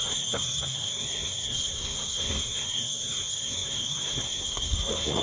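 Steady, high insect chorus of crickets in the grass and brush. Scattered soft clicks and rustles, with a few low knocks near the end, from the backpack and its tarp cover being handled.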